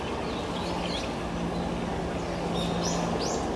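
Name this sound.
bird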